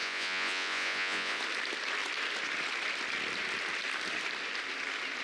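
Audience applauding steadily, many hands clapping at once, easing off slightly near the end.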